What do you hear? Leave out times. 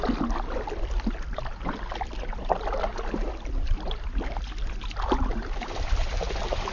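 Kayak paddle strokes: the blade dips and drips water as the kayak glides, over a steady low rumble.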